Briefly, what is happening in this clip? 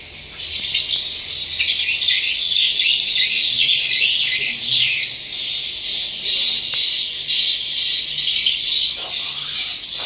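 Edible-nest swiftlets twittering inside a swiftlet house.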